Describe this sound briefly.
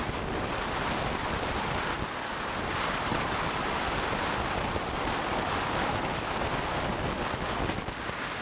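Heavy wind buffeting on the microphone of a camera mounted on a moving BMW motorcycle.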